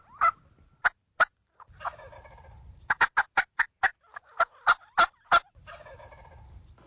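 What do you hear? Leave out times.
Wild turkey yelping.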